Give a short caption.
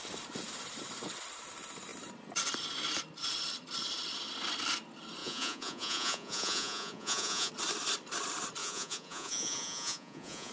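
A tool scraping and rasping against wood in many short, irregular strokes.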